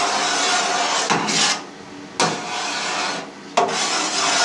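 A long knife drawn through set cheese curd, its blade scraping along the stainless steel vat, in three long strokes that each start and stop abruptly. This is the curd being cut into columns, and it is very firm.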